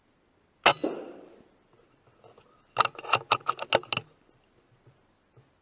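A single shot from a Theoben Rapid .25 FAC pre-charged air rifle about half a second in, one sharp crack with a short ringing tail. About two seconds later comes a quick run of six or seven metallic clicks and clacks, the bolt being cycled to load the next pellet.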